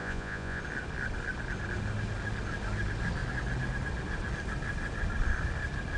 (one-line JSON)
{"title": "Nangang Park, Taipei - Frogs calling", "date": "2012-03-06 14:26:00", "description": "Frogs calling, Rode NT4+Zoom H4n", "latitude": "25.04", "longitude": "121.59", "altitude": "16", "timezone": "Asia/Taipei"}